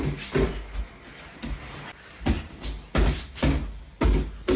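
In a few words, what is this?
mushroom trainer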